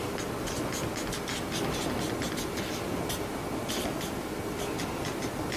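A marker writing on a whiteboard: a run of short scratchy strokes and taps over a steady background hiss.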